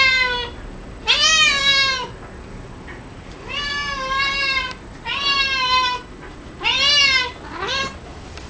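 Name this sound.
cat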